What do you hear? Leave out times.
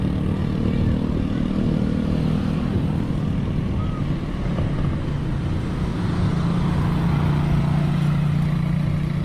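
A motor vehicle's engine running steadily at road speed, with road and wind noise.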